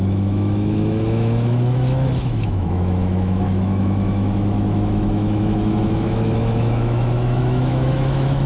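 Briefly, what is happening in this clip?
Turbocharged SR20DET 2.0-litre four-cylinder engine heard from inside the cabin.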